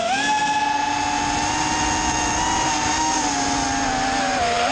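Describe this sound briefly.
Small multirotor drone's motors and propellers whining steadily, heard from the drone itself.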